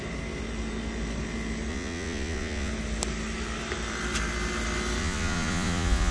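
Daikin VRV inverter compressor running with a steady, rough drone that grows louder near the end. It is a failing compressor, which the technician suspects is intermittently getting tight and drawing current spikes.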